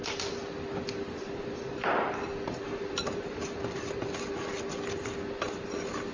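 Wire whisk stirring dry flour in a glass mixing bowl, clinking against the glass now and then; the loudest clink, with a short ring, comes about one and a half seconds in. A steady low hum runs underneath.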